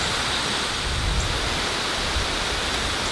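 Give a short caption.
Strong wind rushing steadily.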